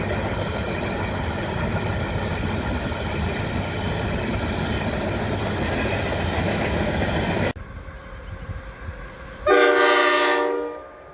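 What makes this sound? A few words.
freight train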